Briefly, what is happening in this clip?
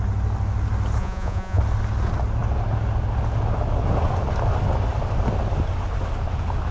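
Wind buffeting the microphone, with a steady low hum beneath it.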